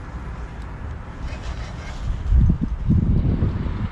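Wind buffeting the microphone in a low, uneven rumble, with stronger gusts about halfway through.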